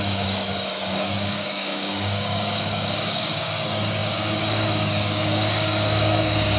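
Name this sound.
truck engine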